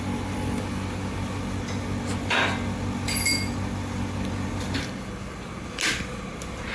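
A low steady hum that stops about four and a half seconds in, with a few sharp clicks; the loudest click comes about five and a half seconds in.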